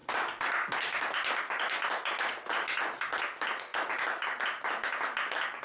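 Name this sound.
applause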